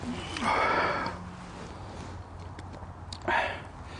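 A man breathes out hard with a wordless, voiced exhale after knocking back a shot, then sniffs briefly near the end.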